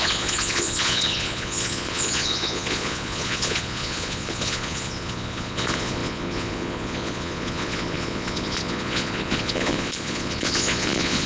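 Footsteps pushing through dense undergrowth: grass and brush rustling, with scattered sharp snaps of twigs. Birds chirp in the background near the start.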